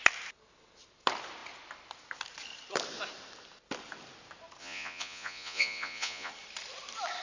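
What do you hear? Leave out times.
Table tennis rallies: the ball ticks off the table and rackets in quick exchanges.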